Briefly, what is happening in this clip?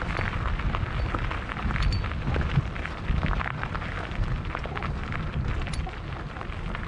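Wind buffeting the microphone in a steady low rumble, with tyres crunching and crackling over a gravel road.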